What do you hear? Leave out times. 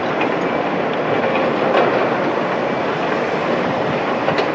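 Heavy construction machinery at work: the diesel engines of a hydraulic excavator and manoeuvring dump trucks run steadily, with a couple of sharp metallic clanks.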